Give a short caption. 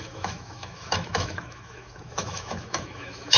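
A metal utensil stirring in a large metal stockpot of broth, with light scrapes and clinks against the pot.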